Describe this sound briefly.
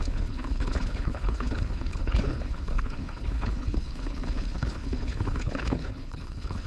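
Mountain bike riding down a rough, technical dirt trail: tyres rolling over the ground, the chain and frame rattling, with frequent sharp knocks.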